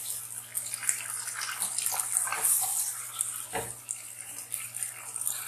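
Mixed vegetables sizzling as they are stir-fried in a non-stick kadai, with a steady hiss and the spatula scraping and knocking against the pan now and then, loudest about three and a half seconds in.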